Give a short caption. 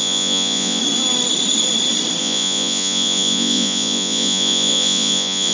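Continuous high-pitched drone of an insect chorus, holding one steady pitch.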